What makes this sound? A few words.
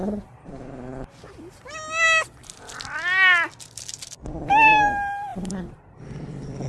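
cat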